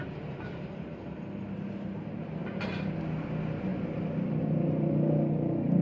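Gas wok burner running with a steady low rumble that grows somewhat louder toward the end. About two and a half seconds in, a metal wok spatula clanks once against the wok.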